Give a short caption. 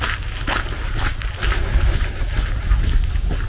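Footsteps of a person walking on a wet asphalt lane, with wind rumbling on the microphone throughout and scattered short sharp clicks.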